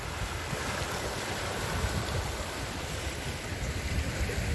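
Sea waves washing against a rocky shoreline, a steady rush of surf, with wind buffeting the microphone.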